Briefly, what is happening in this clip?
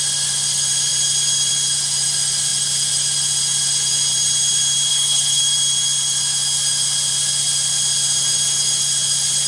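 Logik front-loading washing machine on its spin cycle: a steady, high-pitched motor whine over a low hum, running evenly throughout.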